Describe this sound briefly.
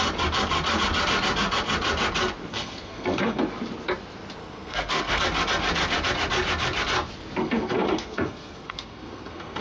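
Wooden dowel on a walking stick's end being worked by hand in a bench vise, its shoulder taken down to make room for a washer under a horn handle.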